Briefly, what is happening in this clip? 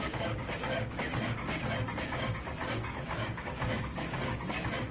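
1919 Hornsby 6 hp single-cylinder horizontal stationary engine running steadily on its first start, with a rhythmic mechanical clatter of evenly spaced clicks and knocks.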